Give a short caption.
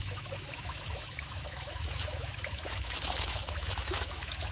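Water trickling and pouring.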